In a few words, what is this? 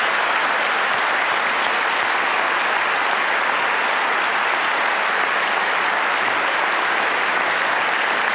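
audience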